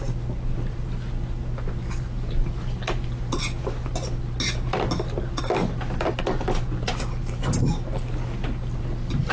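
Light clicks and knocks of tableware on a plastic high-chair tray as a toddler handles a divided plate and picks at food, a handful of them bunched between about three and seven seconds in, over a steady low hum.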